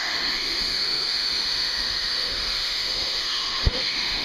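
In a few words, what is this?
zip line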